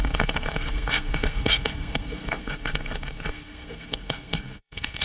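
Handwriting being done with a pen: quick scratches and small taps of the strokes over a low steady hum. Near the end the sound cuts out briefly, then come two loud bumps.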